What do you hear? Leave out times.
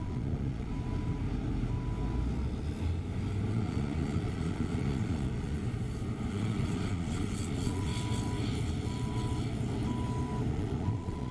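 Diesel engine of a Hamm 3516 single-drum road roller running steadily, with a reversing alarm beeping in several stretches.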